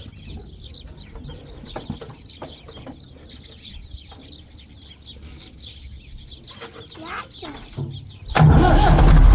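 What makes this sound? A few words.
tractor engine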